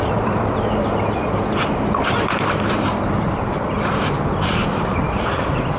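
Open-air background noise with a steady low hum, and a quick cluster of four or five sharp clicks about two seconds in.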